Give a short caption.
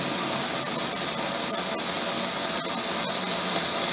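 Mini cordless chainsaw with a brushed electric motor running under load as its chain cuts into a block of wood.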